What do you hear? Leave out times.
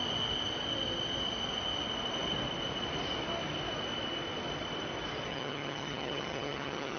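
Bangkok BTS Skytrain train pulling into an elevated station platform.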